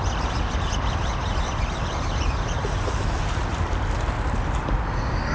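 Steady rumble of traffic on the concrete road bridge overhead, with small birds chirping.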